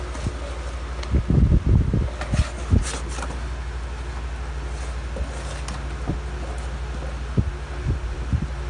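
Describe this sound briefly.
Steady low motor hum, like a room fan.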